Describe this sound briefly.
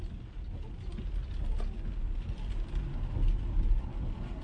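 Cabin sound of an MG ZS EV electric car driving on a rain-soaked road: a steady low rumble of tyres and road noise with no engine note, and scattered light ticks of rain hitting the windscreen as the wipers sweep.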